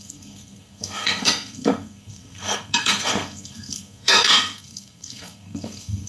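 A metal spoon and a silicone spatula stirring a thick filling in a bowl: irregular scraping and clinking of the spoon against the bowl, with quiet gaps between strokes and the loudest knocks about four and a half seconds in.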